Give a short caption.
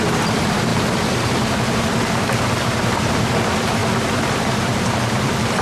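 Steady heavy rain over a low sustained drone.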